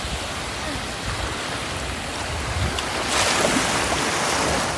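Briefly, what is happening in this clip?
Small waves breaking and washing in over shallow water, swelling and ebbing in slow surges, with wind buffeting the microphone.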